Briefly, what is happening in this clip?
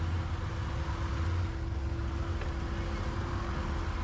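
Quad bike (ATV) engine running close to the microphone, its revs rising and falling several times as it rides.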